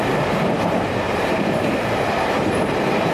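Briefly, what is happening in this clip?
Running noise inside a JR Kyushu train carriage on the Kagoshima Main Line: the steady rumble of wheels on rail at speed.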